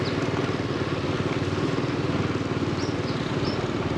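Small motorcycle engine running steadily while riding, with a few faint high chirps.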